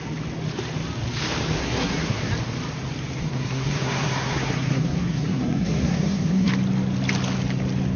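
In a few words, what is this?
boat engine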